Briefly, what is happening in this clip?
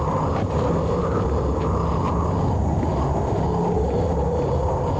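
Loud, steady low rumbling drone, with no clear start or stop.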